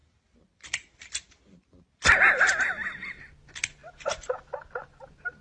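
Mechanical toy crocodile snapping its plastic jaws, a run of sharp clicks and clacks several a second. A loud short cry breaks in about two seconds in.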